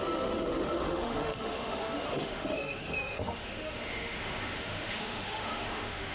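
Espresso machine steam wand hissing as milk is steamed in a stainless steel jug, over the clatter of a busy café bar. There are a few sharp clinks, and two short high beeps about two and a half seconds in.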